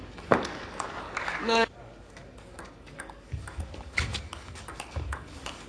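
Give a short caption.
Table tennis ball clicking off bats and table in a rally.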